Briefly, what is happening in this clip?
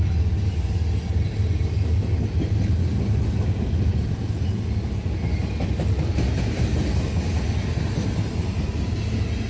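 A CN mixed freight train passing close by.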